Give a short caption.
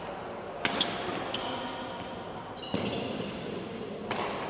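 Badminton rally.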